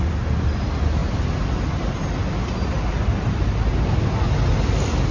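Steady traffic noise from a busy city road, cars and trucks running past with a low rumble.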